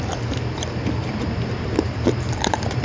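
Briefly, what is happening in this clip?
Slabs of baked edible clay bitten and chewed close to the microphone: sharp, irregular crunches and snaps, some much louder than the rest, over a steady low hum.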